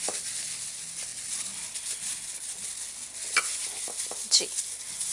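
Gloved hands working an oily marinade into a whole fish in a glass baking dish, giving a soft wet rubbing sound. Two sharp clicks come about three and a half and four and a half seconds in.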